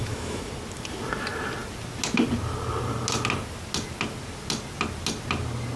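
Buttons of a Lutron Caseta wall-mounted fan speed controller being pressed: about a dozen sharp plastic clicks, irregularly spaced, starting about one and a half seconds in.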